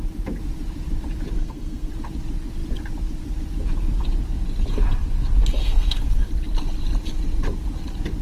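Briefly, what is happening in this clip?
Boat motor running steadily at trolling speed, a continuous low drone.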